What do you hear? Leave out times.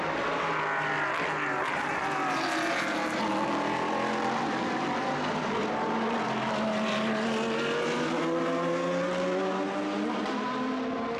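Several high-performance sports car engines at full throttle as the cars lap a circuit. Their pitch climbs, drops and steps up and down with gear changes and braking, loud throughout.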